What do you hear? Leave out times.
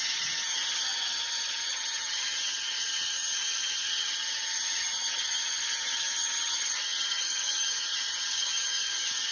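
Handheld rotary tool with a small abrasive wheel on a mandrel, running steadily with an even whine.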